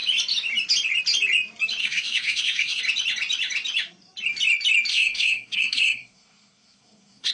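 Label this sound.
bulbul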